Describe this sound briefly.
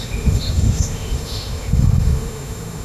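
Bees buzzing among catmint flowers, swelling louder a few times as they fly close by. A faint high chirp repeats evenly through it.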